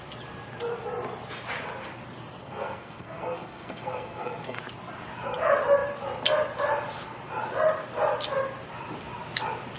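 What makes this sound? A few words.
dog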